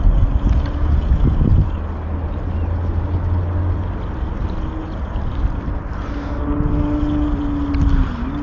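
A motorboat engine running on the water: a low rumble in the first few seconds, then a steady hum from about six seconds in that dips briefly in pitch near the end.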